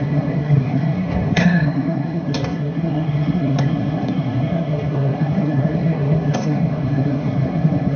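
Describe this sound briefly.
A metal spoon scrapes and clinks against a stainless steel stockpot as boiled chicken pieces are lifted out of the broth, with a few sharp knocks.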